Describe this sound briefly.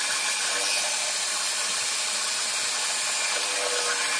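Ridgid abrasive chop saw cutting through a rusty steel piece clamped in its vise.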